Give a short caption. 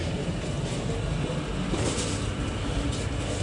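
Steady low rumble of indoor market-hall background noise.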